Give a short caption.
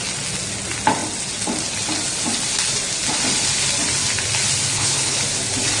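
Chopped green chillies frying and sizzling in a nonstick kadhai while a wooden spatula stirs and scrapes them, with a steady hiss throughout. A few light knocks of the spatula on the pan cut through.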